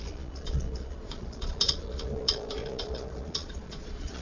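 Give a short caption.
Irregular light clicks and taps of hand tools and loose parts being handled in a diesel truck's engine bay during a water pump replacement.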